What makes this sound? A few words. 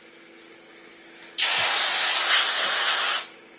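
aerosol can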